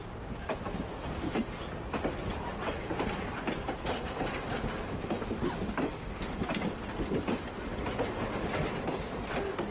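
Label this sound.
steam train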